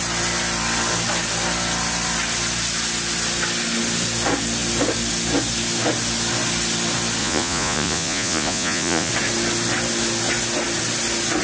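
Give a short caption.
Pressure washer wand spraying a jet of water onto a rendered wall, a steady hiss that carries on unbroken, with a steady low hum underneath.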